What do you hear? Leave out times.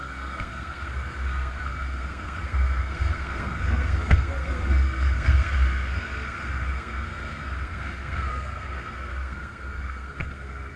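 Snowmobile running along a trail.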